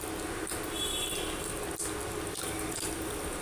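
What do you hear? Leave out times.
Wet eating sounds: a mouthful of rice and chicken curry, eaten by hand, chewed with sharp, wet mouth clicks and the squish of gravy-soaked rice in the fingers. A steady low hum runs underneath.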